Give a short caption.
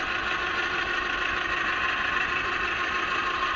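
Small fishing boat's engine running steadily at trolling speed, a constant even drone.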